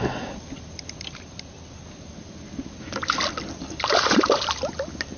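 Water splashing in two short bursts in the second half as a hooked smallmouth bass thrashes at the surface beside a kayak while it is being netted.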